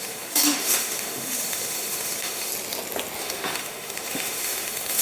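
Fried potatoes with bacon and set egg sizzling steadily in a frying pan while metal utensils work the food. There is one sharp knock against the pan about half a second in, and a few lighter taps after it.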